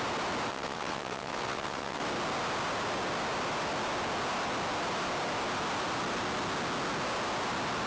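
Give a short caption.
Air rushing past an RC model plane in flight, with its motor and propeller running, heard through the plane's onboard camera microphone: a loud, overdriven hiss with faint steady tones underneath.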